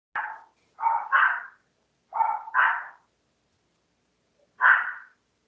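A dog barking repeatedly, heard over the call's audio: about six short barks, some in quick pairs.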